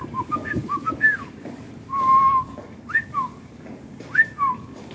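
A person whistling a tune: short notes that slide up and fall away, with one held note about two seconds in, over a low background rumble.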